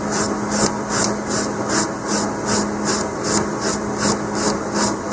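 Emery board rubbed back and forth over a small fin trim piece, about three short scratchy strokes a second, tapering its forward edge.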